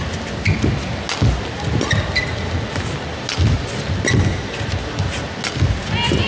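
Badminton rally: sharp smacks of rackets striking the shuttlecock, roughly once a second, with thuds of footsteps and brief squeaks of court shoes on the mat.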